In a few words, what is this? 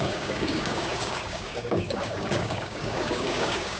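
paddle splashing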